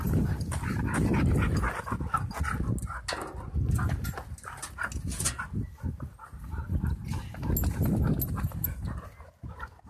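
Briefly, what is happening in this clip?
Several dogs play-fighting at close range, growling and panting in irregular bursts.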